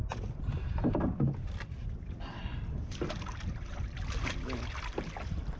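A gill net being hauled by hand into a small wooden fishing boat, with a few sharp knocks against the hull, the first about half a second in, over a steady low rumble of wind and water.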